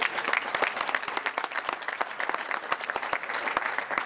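Wedding guests applauding, many people clapping together.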